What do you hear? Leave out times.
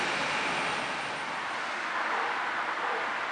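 Regional passenger train passing close by: a steady rush of wheel and rolling noise with a faint hum.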